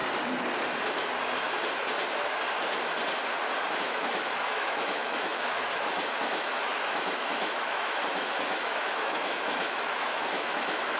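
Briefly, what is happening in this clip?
Long-distance passenger train of blue-and-white coaches passing close at speed, a steady loud rumble and rattle of wheels and cars with clickety-clack over the rail joints.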